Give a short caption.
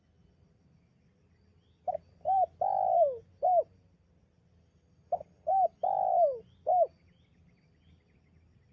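Spotted dove cooing.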